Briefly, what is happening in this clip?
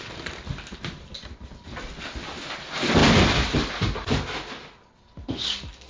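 Cardboard shipping boxes being shoved, lifted and knocked about on a table, scraping and thumping.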